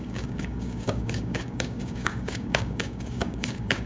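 Tarot cards being shuffled by hand: a run of quick, irregular card clicks, several a second.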